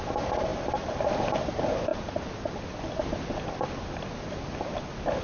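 Underwater sound picked up by a submerged camera: irregular clicks and gurgling bubble blips from water moving around the camera. They come in clusters that thin out midway and pick up again near the end.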